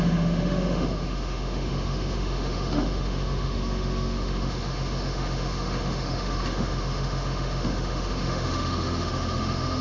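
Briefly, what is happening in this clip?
Compact loader backhoe's engine running steadily at idle while its hydraulics work the loader and backhoe.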